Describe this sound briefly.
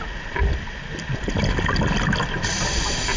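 Scuba diver breathing through a regulator underwater.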